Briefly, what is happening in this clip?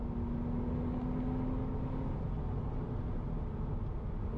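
Car engine and road noise heard from inside the cabin while driving.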